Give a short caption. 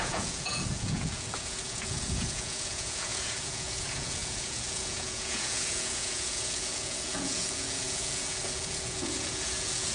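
Food sizzling on a flat-top griddle: a steady frying hiss with a few sharp clicks and knocks scattered through.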